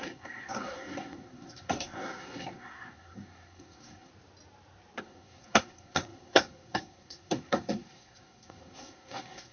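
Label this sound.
wooden spoon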